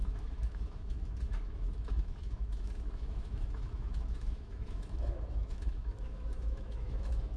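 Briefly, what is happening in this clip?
Wind rumbling steadily on a GoPro's microphone during a bicycle ride.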